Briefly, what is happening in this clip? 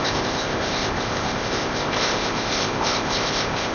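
Cloth rag rubbing over a wooden rifle stock, wiping off excess finish in soft, repeated strokes.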